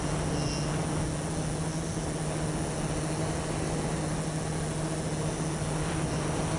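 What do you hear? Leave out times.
Drone's motors and propellers heard from the onboard camera.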